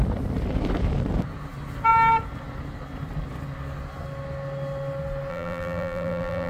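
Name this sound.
vehicle horn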